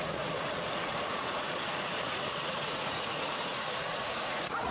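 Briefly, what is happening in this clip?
Amusement-park kiddie train running past close by on its track, a steady mechanical running noise.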